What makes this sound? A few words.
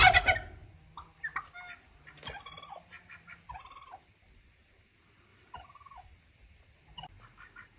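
turkey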